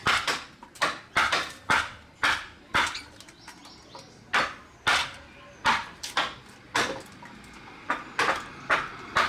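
A wood chisel struck again and again to cut into a block of wood: sharp knocks about two a second, with two brief pauses partway through.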